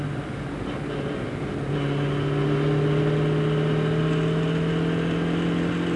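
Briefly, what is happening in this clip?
Tuned 1275cc A-series four-cylinder engine of a 1969 Austin-Healey Sprite with a large-bore exhaust, heard from inside the car as it drives hard.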